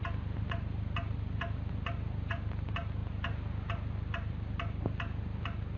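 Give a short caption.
A clock ticking at an even, fairly quick pace.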